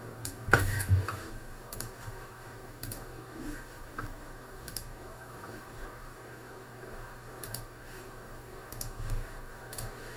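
Sparse, irregular clicks of a computer mouse and keyboard, a dozen or so, over a faint steady hum, with a soft low thump about half a second in.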